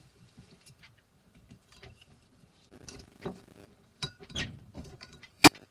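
Corkscrew twisting and levering a cork out of a wine bottle: small creaks and squeaks of the cork, then a single sharp pop about five and a half seconds in as the cork comes free.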